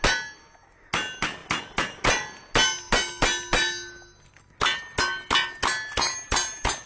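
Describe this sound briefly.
Rapid gunfire from two cowboy action shooters racing each other, including a lever-action rifle, with steel targets clanging and ringing after hits.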